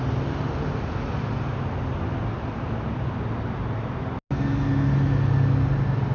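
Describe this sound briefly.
Steady noise of dense multi-lane freeway traffic.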